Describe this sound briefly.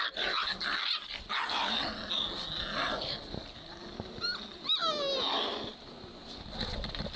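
Three-week-old Great Dane puppies play-growling and yipping in short rough bursts.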